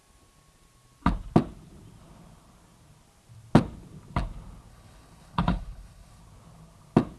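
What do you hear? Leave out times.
Aerial fireworks going off close by.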